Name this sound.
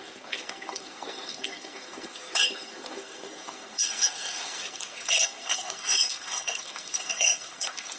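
pots and utensils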